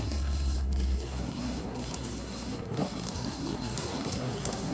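Boat engine running with a steady low hum, dropping in level about a second in.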